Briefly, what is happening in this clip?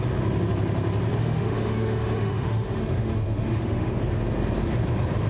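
Mercedes-Benz Actros truck engine running inside the cab while driving, its pitch rising and falling.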